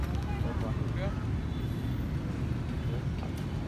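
Steady low rumble of street traffic with motorbikes running and passing, and people talking in the background.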